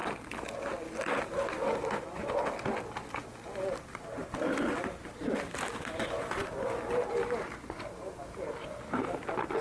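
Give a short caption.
Plastic packaging rustling and crinkling as foam and foil wrap are pulled off a plastic candy jar and the jar is handled, with irregular knocks and clicks.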